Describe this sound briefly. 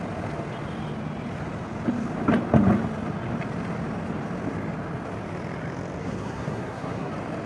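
Hyundai 140 crawler excavator's diesel engine running steadily as it digs and moves soil.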